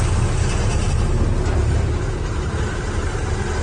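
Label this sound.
truck engine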